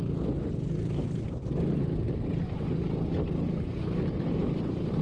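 125cc mini jeep's small engine running steadily under load as it is driven up a rocky trail.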